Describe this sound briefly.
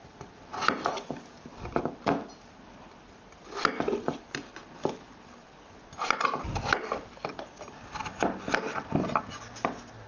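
Cling film pulled from its roll and crinkled over a glass bowl. After a short break, a chef's knife chops peeled raw potatoes into chunks on a wooden cutting board.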